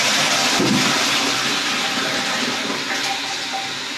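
Toilet flush from a newly fitted water-saving cistern: water rushes out in an even noise that fades steadily and drops away at the end.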